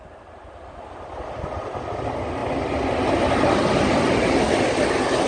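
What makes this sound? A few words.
train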